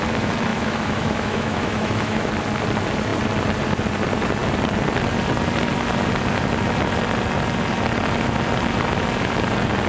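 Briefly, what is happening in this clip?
DJI Phantom 2 quadcopter's motors and propellers buzzing steadily in flight, heard from the camera mounted on the drone, mixed with wind noise.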